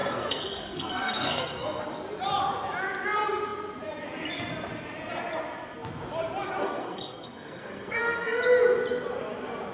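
A basketball bouncing on a hardwood gym floor, with several sharp bounces among indistinct players' and onlookers' voices, all echoing in a large gym.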